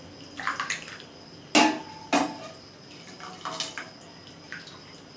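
Soup being ladled from a steel pot into a ceramic bowl: liquid pouring and dripping, with the ladle knocking against the pot and bowl. Two sharper clacks come about one and a half seconds in, and softer knocks follow.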